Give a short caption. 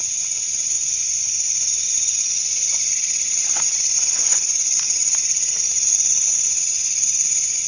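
Dense night-time insect chorus in tropical forest: a steady, high-pitched shrill drone, with a few faint scattered clicks.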